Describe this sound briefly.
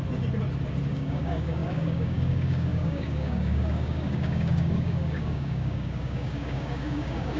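A bus engine and running noise heard from inside the passenger cabin while the bus drives along.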